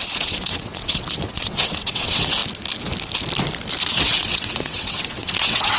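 Plastic packet of dry groundbait crinkling and rustling in the hands, in several bursts, as it is emptied over a bucket.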